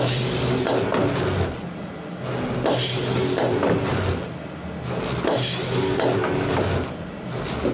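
UR3 collaborative robot arm's joint motors whirring through repeated pick-and-place moves, one cycle about every two and a half seconds, each with clicks and knocks as a box is gripped and dropped and a stretch of hiss. A conveyor belt runs with a steady low hum beneath.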